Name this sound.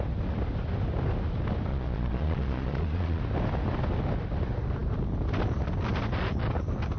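wind noise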